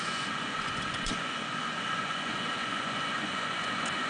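Small electric blower on a homemade wood gasifier running steadily with a high whine, drawing producer gas through to the flare tube. A single click about a second in.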